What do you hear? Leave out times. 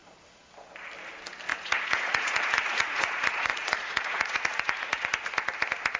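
Audience applause.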